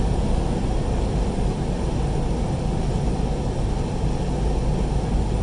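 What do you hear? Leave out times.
Steady low rumble of engine and tyre noise inside a truck's cab cruising at highway speed.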